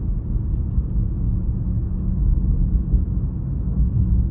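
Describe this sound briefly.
Steady low rumble of a car driving on a city street, heard from inside the cabin.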